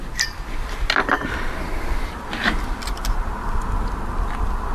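A few light metallic clinks and knocks of a dial meat thermometer and a meat fork against the roasting pan as a pork roast is lifted out. The loudest clink comes about a second in, with a few smaller ones after.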